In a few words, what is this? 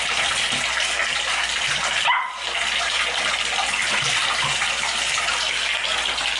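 bathtub tap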